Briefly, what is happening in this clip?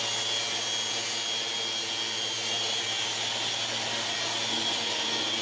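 Electric sander running steadily as it sands a tabletop: a constant high whine over a hiss of abrasive on the surface.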